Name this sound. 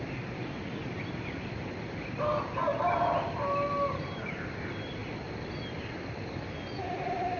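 rooster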